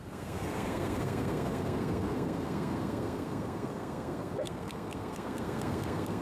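Ocean surf: a wave rushing in and washing over. About four and a half seconds in, a rapid clock-like ticking of about five ticks a second joins the wave sound, with a short blip where it starts and another where it ends.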